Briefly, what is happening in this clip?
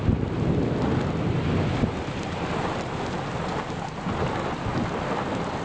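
Heavy rain pouring steadily.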